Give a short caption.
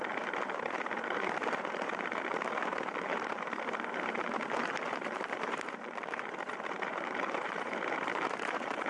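Yamaha Fazer YS250 motorcycle's single-cylinder engine running under way, heavily mixed with steady wind and road noise on the bike-mounted microphone.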